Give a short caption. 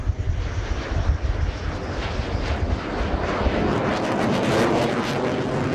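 Mitsubishi F-15J Eagle's twin turbofan engines at display power as the jet passes.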